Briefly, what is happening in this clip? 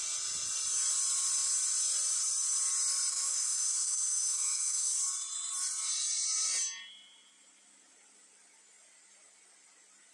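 Table saw cutting lengthwise through timber boards to make the tongue-and-groove joints.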